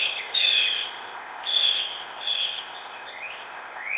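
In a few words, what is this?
bird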